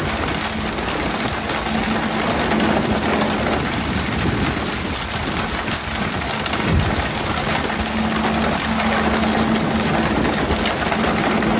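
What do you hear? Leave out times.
Steady hiss of a pole-and-line boat's water sprayers showering the sea surface at the stern, sounding like heavy rain, over the hum of the boat's engine. A few dull thumps break through now and then.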